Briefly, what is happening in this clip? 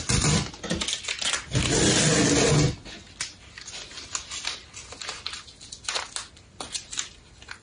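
Masking tape being peeled off the edges of a watercolour painting in several ripping pulls.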